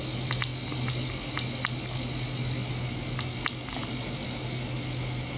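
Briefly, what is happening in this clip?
Small ultrasonic cleaner running.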